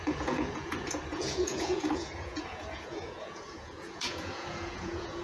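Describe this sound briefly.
Scattered light clicks and taps of a small screwdriver and wires against the plastic base of a Fantom vacuum cleaner being taken apart.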